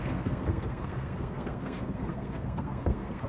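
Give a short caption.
Boat's outboard motor running steadily under way, with water rushing along the hull.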